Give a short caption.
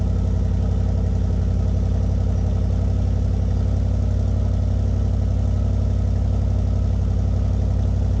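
A 5.7 L Hemi V8 idling just after a cold start, through an exhaust with the muffler deleted but the resonators and catalytic converters still in place, giving a loud, steady deep rumble from the dual rear tailpipes.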